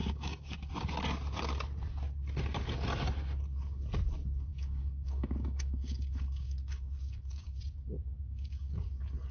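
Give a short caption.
A person chewing a mouthful of fish filet sandwich close to the microphone.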